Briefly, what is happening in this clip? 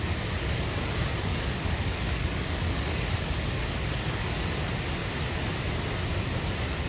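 Upper Falls of the Yellowstone River: a loud, steady, unbroken rush of falling and churning water, with a deep low rumble under the hiss.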